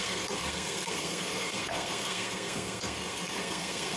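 Diced vegetables sizzling in hot oil in a steel pressure cooker as a wooden spatula stirs them. The spatula clicks against the pot a few times, loudest about two seconds in.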